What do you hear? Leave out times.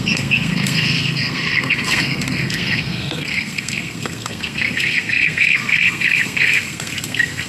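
A small wood fire crackling with scattered sharp snaps, while birds chirp in bursts several times.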